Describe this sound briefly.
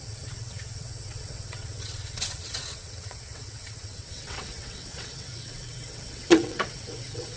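Steady insect chorus, high and unbroken.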